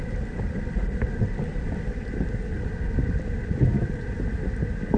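Wind rumbling on the microphone, with irregular knocks and rustles of handling. A faint steady high tone runs underneath.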